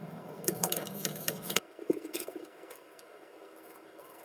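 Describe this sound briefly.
A metal spoon clinking against a stainless-steel pot while stirring warm animal glue: a few single taps.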